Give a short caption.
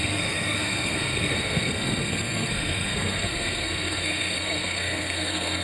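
Motorcycle running under way, heard from low beside the front wheel.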